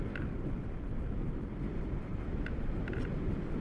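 Wind from the glide buffeting the action camera's microphone: a steady, heavy low rumble with a few faint clicks.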